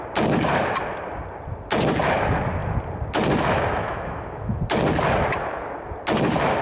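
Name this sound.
rifle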